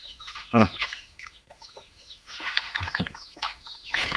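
Chickens clucking and chirping, many short falling calls that grow busier in the second half.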